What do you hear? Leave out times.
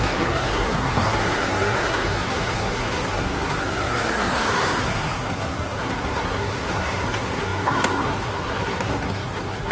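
Steady rain: a soft hiss scattered with many separate drops ticking, over a low steady rumble.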